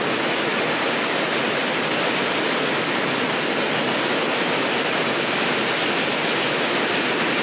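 Steady rushing of blizzard wind through pine and bare trees, with no letup.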